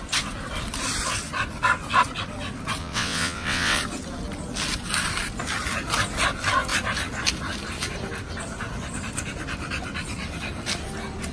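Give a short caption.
Pit bull-type dogs panting hard, in a fast, even rhythm of short breaths.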